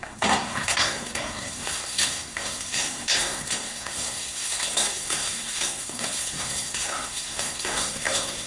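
Vegetables frying in oil in a kadai, sizzling steadily, while a steel ladle stirs them, scraping and clinking against the pan many times.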